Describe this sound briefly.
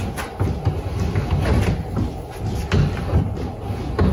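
Irregular wooden knocks and clicks with rubbing as yellow electrical cable is pulled through holes in wooden wall studs.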